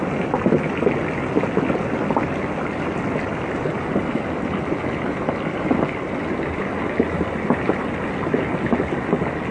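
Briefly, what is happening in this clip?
Rain falling against a window.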